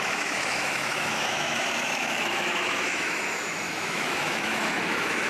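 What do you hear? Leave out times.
Tractor and truck engines running as a procession of vehicles passes slowly, a dense steady engine noise.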